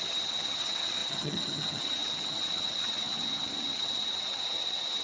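Steady high-pitched insect chorus of crickets trilling, a fast even pulsing over a constant whine, with a faint low hum about three seconds in.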